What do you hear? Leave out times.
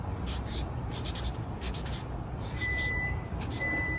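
Sharpie permanent marker drawn across a paper card in short, scratchy strokes.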